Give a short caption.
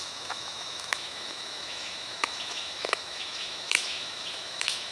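Flint blade being pressure-flaked with a pointed flaker against a leather pad: about ten sharp clicks at irregular intervals as small flint chips snap off.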